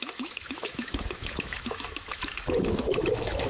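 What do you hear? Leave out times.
Water trickling and splashing steadily into a small fish pond from a bamboo water wheel.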